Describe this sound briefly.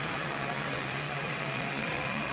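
Radio-controlled scale model trucks and a model tractor running, giving a steady low vehicle hum with no change in level.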